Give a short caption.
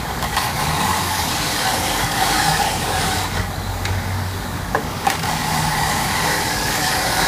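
A hand rubbing along a freshly planed wooden wing leading edge, feeling its shape for flats: a faint, long rubbing with a few light clicks.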